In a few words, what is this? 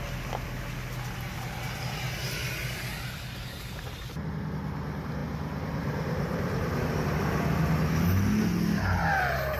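pickup truck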